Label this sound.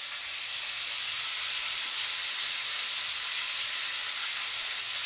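frying bacon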